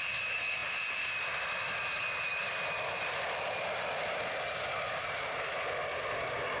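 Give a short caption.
Tupolev Tu-154M's three rear-mounted Soloviev D-30KU-154 turbofans spooling up to takeoff power.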